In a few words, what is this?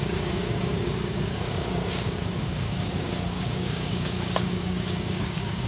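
animal chirp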